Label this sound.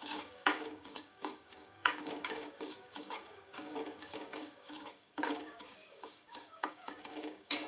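spoon stirring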